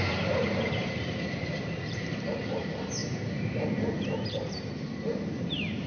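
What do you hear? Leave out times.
Outdoor birdsong.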